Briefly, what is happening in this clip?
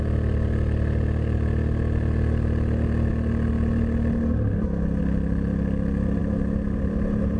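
Yamaha Ténéré 700's 689 cc CP2 parallel-twin running through its stock exhaust at low, steady revs while riding.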